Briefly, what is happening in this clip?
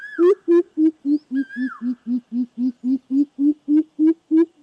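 Greater coucal giving its deep, hollow hooting call.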